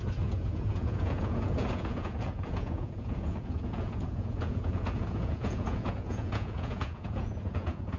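A vehicle running over a rough road: a steady low rumble with frequent rattles and knocks.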